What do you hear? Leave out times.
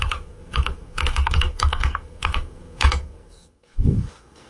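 Typing on a mechanical keyboard with lubed Cherry MX Black linear switches and PBT keycaps.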